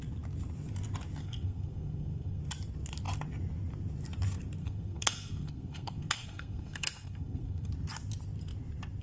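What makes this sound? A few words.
plastic bag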